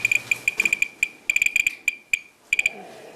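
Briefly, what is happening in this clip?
Handheld radiation meter beeping as it is held over highly radioactive debris.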